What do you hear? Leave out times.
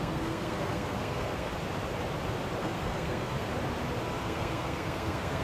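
Steady rush of flowing water from a mountain stream.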